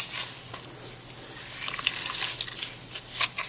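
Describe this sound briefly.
Soaked green floral foam crushed and squeezed by hand into a wet mush: a dense run of small wet crackles and pops that comes in waves as the hands grip and knead.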